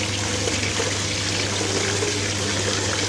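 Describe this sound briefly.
Water running from a pipe into the bowl of a bakery dough mixer, filling it: a steady pouring and splashing, with a steady low hum underneath.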